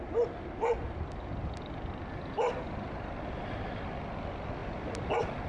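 A dog barking: scattered single barks, then four quick barks in a row near the end.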